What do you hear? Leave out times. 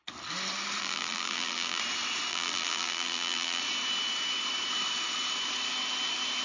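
Countertop blender puréeing softened dried red chiles with onion, garlic and water into a red chili sauce.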